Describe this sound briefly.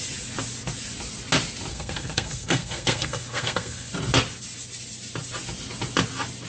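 Paper shop towel rubbed over the inside of a warm cast iron skillet, wiping a very thin coat of oil into the seasoning, with scattered light knocks and clicks.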